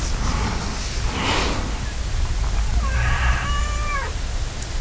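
Domestic cat giving one meow about three seconds in, about a second long and dropping in pitch at the end. A soft rustle comes about one and a half seconds in.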